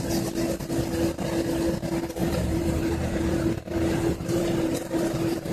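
A steady machine hum at one pitch, under faint rubbing and small handling clicks as a rubber pump seal is twisted on a pen tip to ream out its inner diameter.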